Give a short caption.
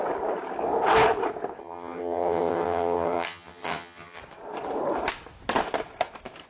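Skateboard wheels rolling over stone paving.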